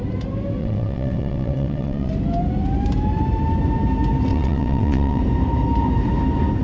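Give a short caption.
Airbus A321neo's turbofan engines spooling up to takeoff thrust, heard from inside the cabin.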